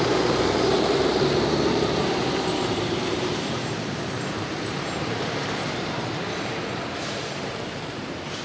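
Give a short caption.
City buses passing close on a wet, slushy street.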